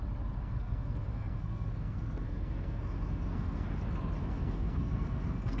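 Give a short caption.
Engine of a 1973 Camper Special pickup idling steadily.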